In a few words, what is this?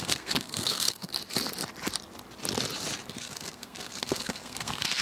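foil wrapper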